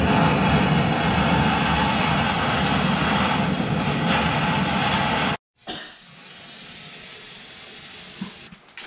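Handheld propane torch burning with a steady loud hiss, heating a V-band clamp nut that has seized on its threads to free it. About five and a half seconds in it cuts off. A quieter hiss and a few metallic clicks follow near the end.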